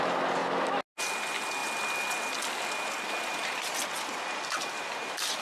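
Water churning in an outdoor penguin pool with a low hum, cut off suddenly about half a second in. After the cut comes a steady outdoor hiss with a faint high whine and a couple of short clicks near the end.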